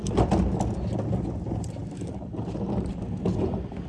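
Plastic wheels of a wheeled trash cart rolling over a concrete driveway: a steady rattling rumble with many small knocks, easing somewhat in the second half.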